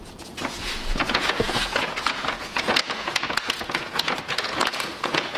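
Brown paper shipping bag crinkling and rustling in quick, irregular crackles as an English bulldog puppy pushes its head into it.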